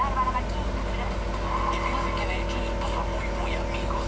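A steady low hum under faint snatches of speech.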